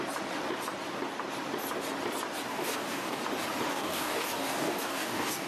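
A 2004 Manroland R 708 eight-colour sheetfed offset press running, a steady mechanical clatter full of rapid clicks and ticks.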